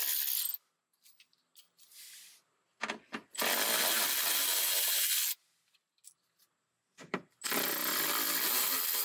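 Milwaukee cordless electric ratchet spinning out 10 mm bolts from the underbody oil filter access panel, in three motor runs of about two seconds each. The first run stops within the first second, the second comes about 3.3 seconds in, and the third starts about 7.3 seconds in. Small clicks fall between the runs.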